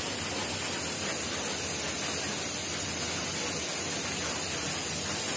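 Steady, even rushing of a waterfall's falling water, unchanging throughout.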